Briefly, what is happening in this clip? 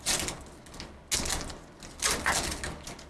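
Foil wrapper of a Panini Illusions football card pack crinkling as it is torn open by hand, in several short, irregular rustles.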